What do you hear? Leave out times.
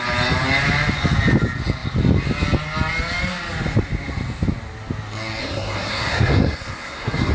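A 100 cc two-stroke racing kart engine running hard, its pitch rising and falling as the kart accelerates out of and slows into the corners. Several sudden low thumps break through it.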